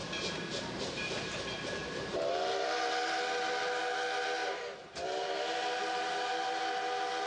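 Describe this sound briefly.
Steam locomotive's several-note whistle blowing the grade-crossing signal, long, long, short, long, over the rumble and clatter of the moving train heard from on board.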